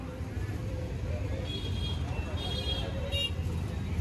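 Busy street traffic heard from an open auto-rickshaw in motion: a steady low rumble of vehicles and road, with a few short vehicle horn toots in the middle and second half.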